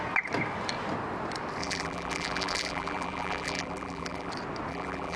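A short chirp from the car's alarm as the key fob button is pressed, followed by light clicks and rattles from the keys hanging on the fob, over steady outdoor background noise.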